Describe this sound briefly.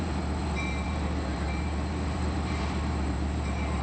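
EMD DE30AC diesel-electric locomotive idling with a steady low drone.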